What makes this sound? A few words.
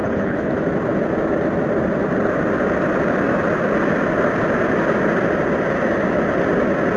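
rumbling drone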